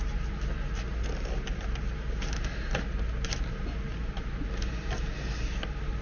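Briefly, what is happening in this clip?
Small clicks and rattles from handling a mains cord and a black plastic charger case.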